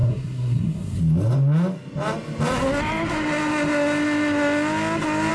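Car engine heard from inside the cabin, revving under hard driving: its pitch drops and climbs back twice, then from about halfway it pulls steadily, the note slowly rising as the car accelerates.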